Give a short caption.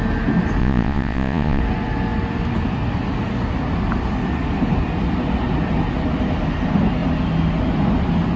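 Electric commuter train running, heard from inside the front cab.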